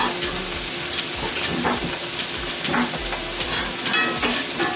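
Salmon fillets searing skin side down in a frying pan with onions, a steady sizzle broken by about six sharp clicks.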